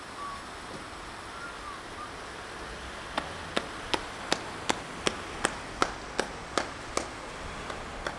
1, place des rencontres 26500 bourg-les-valence
theo new york at bourg les valence
Bourg-lès-Valence, France, March 2011